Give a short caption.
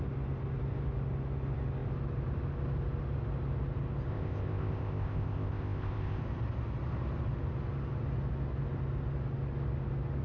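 Car driving at a steady pace: road and engine noise with a steady low hum.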